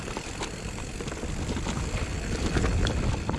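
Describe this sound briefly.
Mountain bike riding down a dirt trail: tyres rolling over dirt and leaves, with many short rattling clicks from the bike over bumps.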